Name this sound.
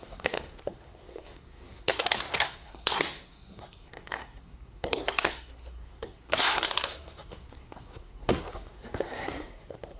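sticky tape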